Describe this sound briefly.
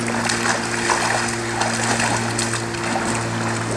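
Two dogs splashing through a shallow creek pool.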